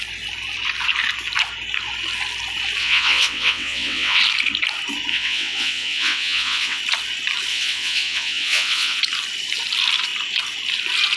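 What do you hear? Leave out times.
A hand kneading and squeezing raw beef mince in a plastic bowl, the mixture wet with a little oil added for binding: continuous wet squishing with frequent small smacks.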